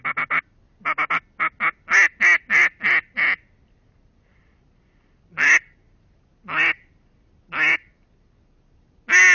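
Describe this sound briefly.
Russian Custom Calls single-reed acrylic duck call blown in quacking sequences: several runs of loud, evenly spaced quacks, a few single quacks, and a quicker run of shorter quacks that grows fainter.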